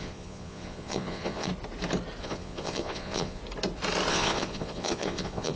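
Plastic louvers of a Maruti Suzuki Wagon R dashboard AC vent clicking as they are pushed by a finger: a dozen or so irregular sharp clicks, with a brief scrape about three and a half seconds in. The vent's repaired linkage is moving freely again.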